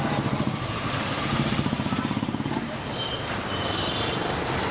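Street traffic with a small vehicle engine running close by, throbbing in a fast, even beat that is strongest in two stretches during the first three seconds.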